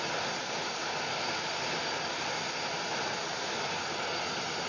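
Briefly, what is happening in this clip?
Aermacchi M-346 (Italian Air Force T-346A) jet trainer with its twin Honeywell F124 turbofans running on the ground: a loud, steady jet rush with several high whining tones held at constant pitch.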